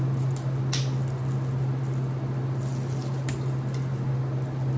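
Wet mouth sounds of a person eating and drinking, with a couple of small clicks, over a steady low hum.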